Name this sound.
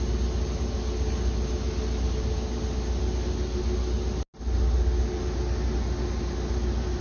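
engine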